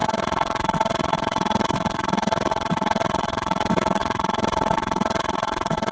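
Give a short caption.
A steady, unchanging drone made of several fixed tones, holding the same pitch and level throughout.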